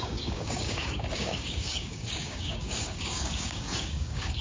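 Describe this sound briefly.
Woodland ambience.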